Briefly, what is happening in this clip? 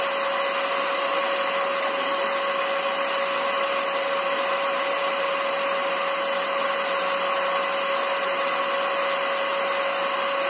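A small electric motor running with a steady whine that holds one pitch.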